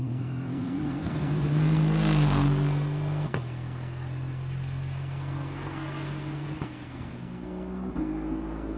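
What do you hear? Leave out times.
Aston Martin Vantage GT3 Evo race car's twin-turbo 4.0-litre V8 driving past at full throttle.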